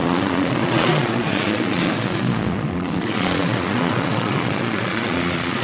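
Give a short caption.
Two monster trucks' engines revving hard as they race, the pitch climbing and dropping with the throttle, with several louder full-throttle swells, echoing around an indoor arena.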